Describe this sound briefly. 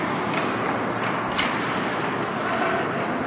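Ice hockey play in an indoor rink: skates scraping and carving the ice under a steady rink noise, with several sharp clacks of stick and puck.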